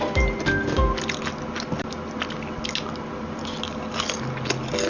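A person chewing crispy boneless fried chicken: a scatter of short, sharp crunches and crackles of the fried coating as it is bitten and chewed.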